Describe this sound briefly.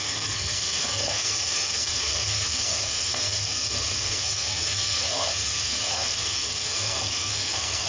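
Onions and chopped tomatoes frying in hot oil in a pot with a steady sizzle.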